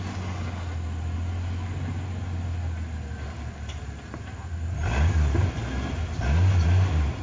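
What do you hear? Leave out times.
Rock-crawler buggy's engine idling.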